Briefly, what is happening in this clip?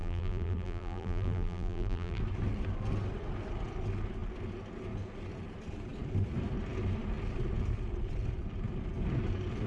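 Steady low rumble of wind and road noise on a bike-mounted action camera riding along a street, rising and falling a little with the ride.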